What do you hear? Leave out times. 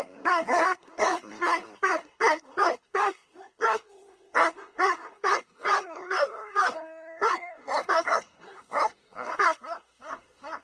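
Several Tibetan Mastiffs barking without pause, in rapid overlapping barks.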